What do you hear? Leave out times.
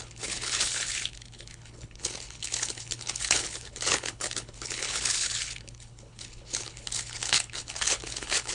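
Foil trading-card pack wrappers crinkling and tearing, with cards rustling as they are handled and dealt onto a pile.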